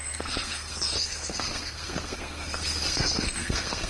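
Footsteps on brick and cobble paving, an irregular series of sharp steps at walking pace, with a few bird calls in the background.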